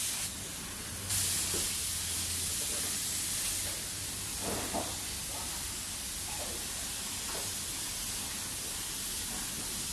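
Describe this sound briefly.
Body-shop work noise: a steady hiss that changes abruptly several times, with a few short knocks.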